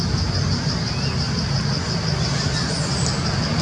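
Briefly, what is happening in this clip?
Outdoor ambience of insects chirring steadily in a high, evenly pulsing drone, over a low steady rumble.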